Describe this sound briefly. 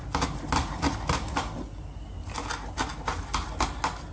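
Chef's knife finely chopping green chilies on a wooden cutting board.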